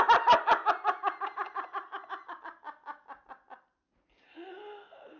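People laughing: a loud run of quick ha-ha pulses, about four a second, that fade out over about four seconds, then a short falling vocal sound near the end.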